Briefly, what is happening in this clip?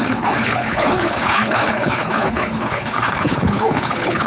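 Siberian husky puppies and their mother making soft, low whimpering and cooing sounds while the puppies nurse, with small scuffs and clicks of movement in the bedding.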